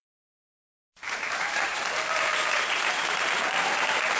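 A crowd clapping and applauding, a dense steady patter of many claps that starts abruptly about a second in.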